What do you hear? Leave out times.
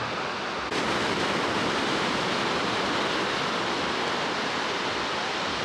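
Steady wash of sea surf on the beach.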